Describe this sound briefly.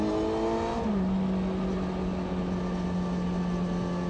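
Kawasaki Z900's inline-four engine through an Ixil SX1 full exhaust system, riding through curves.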